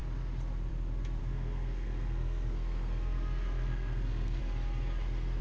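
Race car engine heard from inside the cabin, running with a steady drone and no revving. The driver has no acceleration, which he blames on a failed throttle cable.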